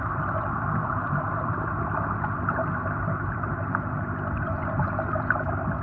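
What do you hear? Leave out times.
Steady underwater hiss and gurgle of moving pond water, with a low steady hum underneath and scattered faint clicks, heard through a submerged camera.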